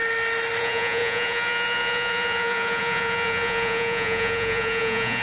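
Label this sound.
CNC router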